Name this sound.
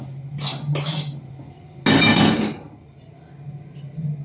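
spoon and pan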